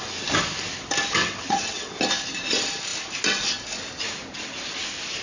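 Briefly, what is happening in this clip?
Wooden spatula scraping and knocking crisp toasted kadayıf (shredded pastry) out of a metal pot onto a metal baking tray: irregular scrapes, taps and dry rustling of the pastry strands.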